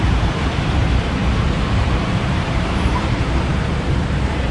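Steady street noise of town traffic, with a heavy low rumble of wind buffeting the microphone.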